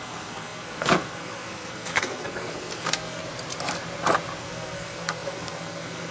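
Scattered short clicks and knocks, about half a dozen, from hands handling a plastic headlight housing, its wiring and a soldering iron while soldering, the sharpest about a second in and around four seconds in, over a steady low hum.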